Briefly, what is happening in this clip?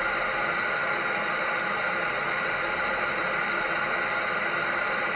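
Clothes dryer running: a steady whir and hiss with a few held tones, unchanging throughout.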